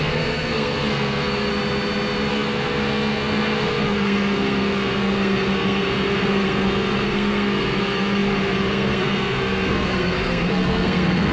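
A drone's motors and propellers whirring steadily, heard up close from the drone's own camera, as a loud hum with several overtones whose pitch wavers a little near the end as the rotor speeds change.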